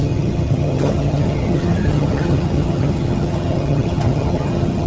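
Inside a Kawasaki C151 MRT car standing at a platform: a steady low hum of the train's equipment, with a sharp knock about a second in as the doors open, followed by a faint falling whine.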